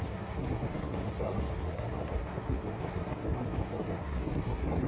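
Strong gusty wind blowing across the microphone, a rough low rumble that swells in gusts, strongest near the end.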